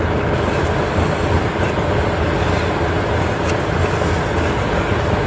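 Steady low rumble in a car cabin, with a few faint clicks.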